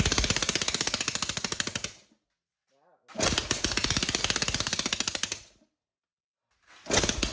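Homemade 3D-printed 180cc single-cylinder engine firing in rapid pops. It runs in three short bursts of about two and a half seconds, each dying away. The engine will not keep running or hold an idle, which the builder puts down to an air leak at the 3D-printed intake manifold.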